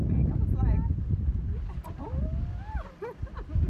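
Wind rumbling on the phone's microphone, easing about halfway through, with a few short, faint voice sounds over it and a longer rising-and-falling vocal sound near the end.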